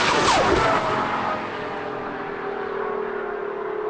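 Heavily modified Nissan R35 GT-R's twin-turbo V6 pulling hard on the road in a drive-by, loudest in the first second, then settling into a steady drone.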